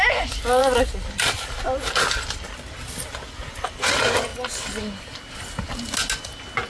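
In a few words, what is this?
pickaxe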